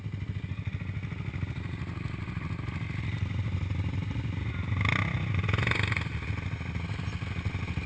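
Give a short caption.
Quad (ATV) engine idling steadily with an even low pulse.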